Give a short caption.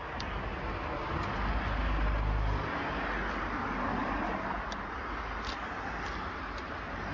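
Street traffic noise as a car passes.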